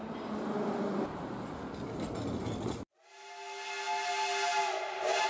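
A business jet's engines run with a steady rushing noise as it taxis, cut off suddenly about two and a half seconds in. Then a steam locomotive's whistle sounds one long chord of several tones over the hiss of escaping steam.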